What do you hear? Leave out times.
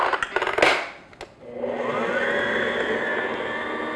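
A stand mixer's head clicks as it is set in place.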